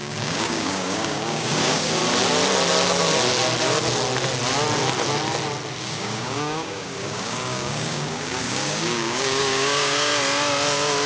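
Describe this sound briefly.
Several demolition derby compact cars' engines revving and running at once, their pitches rising and falling over one another as they drive and ram around the arena.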